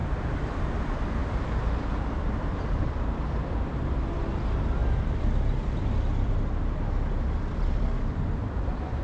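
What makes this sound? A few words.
car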